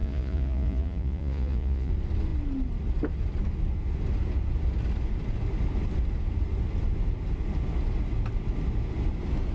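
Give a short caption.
Cabin noise of a Boeing 777-200 slowing on the runway after landing: a steady deep rumble from the engines and rolling gear.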